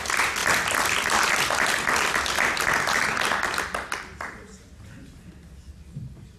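Audience applauding, starting at once and dying away about four seconds in.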